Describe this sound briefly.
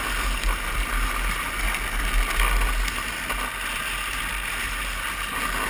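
Wind buffeting the microphone over the steady rolling and scraping hiss of a drift trike's hard plastic rear wheels on asphalt, with a few short knocks from bumps in the road.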